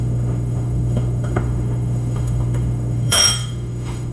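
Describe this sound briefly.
Metal spoon stirring and scraping dry ground spices in a small glass bowl, with scattered light clinks.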